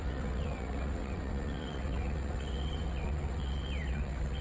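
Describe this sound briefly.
Outdoor afternoon ambience over tropical forest.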